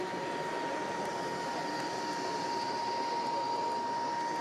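Model railway train, a diesel locomotive hauling wagons, running along the layout track past the camera, with a steady high whine and a hiss that swells as it passes in the middle. Exhibition-hall crowd chatter underneath.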